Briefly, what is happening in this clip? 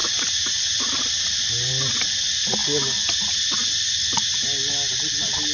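Steady, dense drone of insects in the forest.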